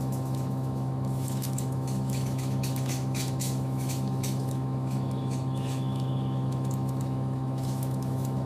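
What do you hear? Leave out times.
Steady low hum, likely electrical, with faint scattered clicks and crinkles of plastic craft wire being pulled tight and woven by hand.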